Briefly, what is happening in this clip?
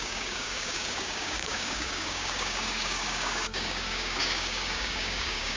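Forest stream flowing: an even, steady rush of running water, with a few faint ticks.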